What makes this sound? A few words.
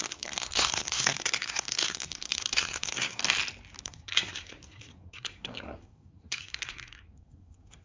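plastic bag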